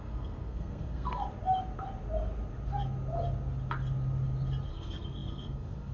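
German Shepherd puppy chewing on a tennis ball, faint, with a few soft, short squeaky whines in the first half and a couple of light clicks.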